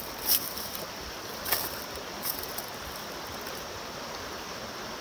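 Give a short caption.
Shallow mountain stream running steadily over stones.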